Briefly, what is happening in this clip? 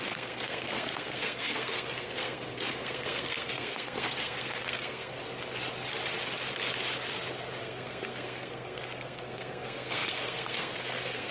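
Plastic trash bags and clear plastic wrapping rustling and crinkling as gloved hands dig through a dumpster, with many small crackles. A steady low hum runs underneath.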